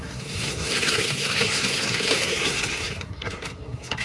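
Water pouring into a plastic bucket to make an electrolysis bath, running steadily for about two and a half seconds and then stopping, followed by a few drips and small splashes.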